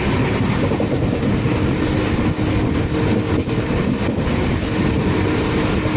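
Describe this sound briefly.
Express passenger train running at about 110 km/h, heard from an open coach doorway: a steady rush of wind and wheel-on-rail noise.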